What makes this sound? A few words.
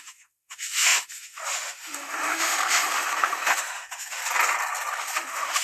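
sand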